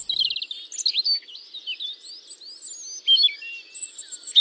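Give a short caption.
Small songbirds chirping and trilling, many short overlapping calls.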